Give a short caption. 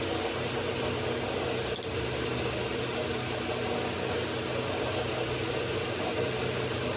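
Steady background hum and hiss, like a running fan, with two brief sharp clicks.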